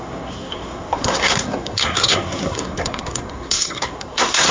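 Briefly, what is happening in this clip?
Hand tools and metal clutch parts clinking and tapping while a motorcycle clutch is worked on. The clinks come in scattered clusters with quieter spells between.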